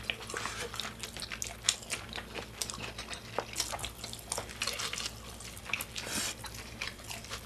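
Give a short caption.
Two people chewing hamburgers close to the microphone: many small wet mouth clicks and smacks.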